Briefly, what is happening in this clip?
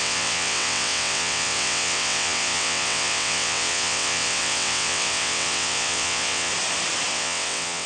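Homemade gas-turbine jet engine running at full power on a larger 13 GPH fuel nozzle.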